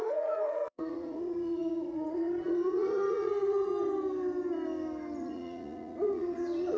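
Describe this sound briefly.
A pack of gray wolves howling in chorus: several voices overlap in long, held howls that slide up and down in pitch.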